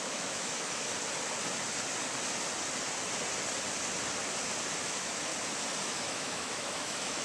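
Floodwater of a swollen creek rushing and churning over rapids, a loud, steady wash of noise. The creek is in flood, running 4 to 5 feet above its usual level.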